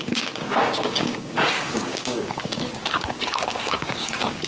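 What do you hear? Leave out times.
A dog crunching dry kibble shaken out of a plastic tumbler treat-dispensing toy, with many irregular crunches and clicks as it nudges the toy and the kibble rattles inside.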